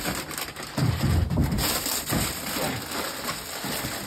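Plastic wrapping on packs of soda bottles crinkling and rustling as it is handled, with a louder crackle just over half a second in.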